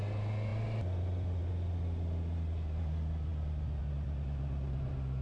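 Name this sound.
motorcycle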